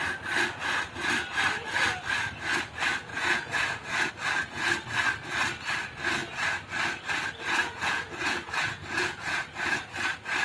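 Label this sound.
hand saw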